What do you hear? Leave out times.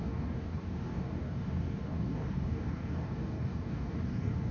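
Steady low rumble of an airliner's jet engines and cabin noise heard from inside the cabin while the plane taxis.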